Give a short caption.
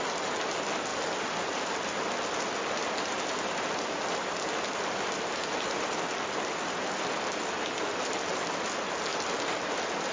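Steady rain: an even hiss with the fine patter of many individual drops.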